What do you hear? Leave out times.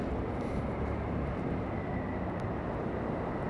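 Motor scooter being ridden, heard from the rider's microphone: a steady rush of engine and wind noise with a faint high whine that drifts slowly in pitch.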